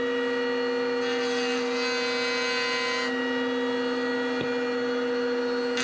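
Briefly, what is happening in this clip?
Electric router running at full speed with a loud, steady high whine, rabbeting the edge of a molded trim piece.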